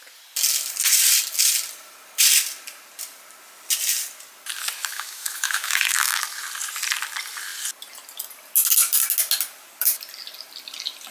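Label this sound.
food preparation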